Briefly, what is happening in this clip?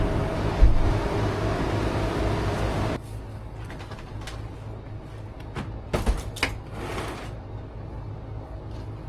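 Trane 8.5-ton package heat pump running: a steady machine hum.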